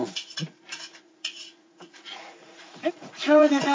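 A metal spoon scraping and clinking against a metal plate of food: a few light, scattered scrapes and taps.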